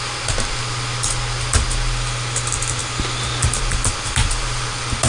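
Computer keyboard typing: a few scattered keystrokes, with a louder click about four and a half seconds in.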